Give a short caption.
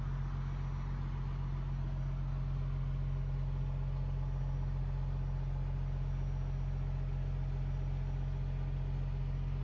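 Cummins L9 inline-six diesel of a 2019 Western Star 4700 truck idling steadily.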